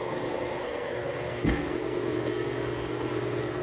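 Stand mixer motor running steadily on its lowest speed, the paddle beating softened compound butter to a peanut-butter consistency, with one sharp knock about one and a half seconds in. The hum grows louder and shifts in pitch just before the end.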